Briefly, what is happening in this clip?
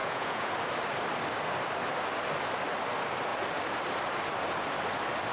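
Steady, loud rush of splashing, bubbling water in a koi holding tank, where inflowing water and aeration keep the surface churned with foam.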